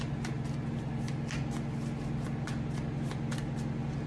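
A deck of tarot cards being shuffled by hand: a run of light, irregular card clicks, one sharper about one and a half seconds in, over a steady low hum.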